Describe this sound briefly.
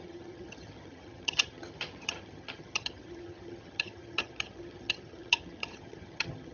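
A metal butter knife stirring and folding thick slime in a glass bowl, giving irregular sharp clicks and taps as the blade knocks the glass and works the sticky mixture.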